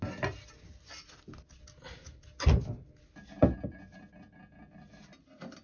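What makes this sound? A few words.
hand scraping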